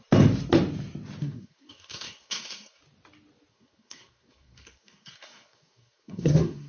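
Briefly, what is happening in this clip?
Parts of an 18-inch Asahi stand fan knocked together during assembly.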